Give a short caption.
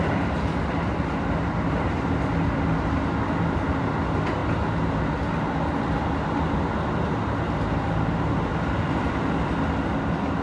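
Cabin running noise of a Hokuso Railway 7500 series train on the rails.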